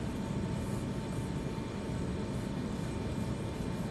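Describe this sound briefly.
Steady room noise with a faint, even hiss and a thin steady tone, with no distinct strokes or clicks.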